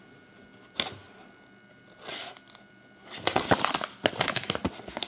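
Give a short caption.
Crinkling and rustling of a folded paper leaflet from a Kinder Surprise egg as it is handled and unfolded. There are two short rustles.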